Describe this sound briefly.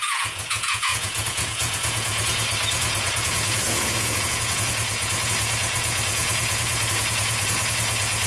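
Suzuki GS500 air-cooled parallel-twin engine, freshly assembled from parts of four engines, being started for the first time. A loud, steady mechanical sound comes on suddenly and runs on, with voices faintly beneath it.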